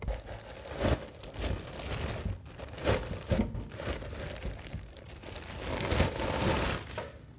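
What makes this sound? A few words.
plastic packaging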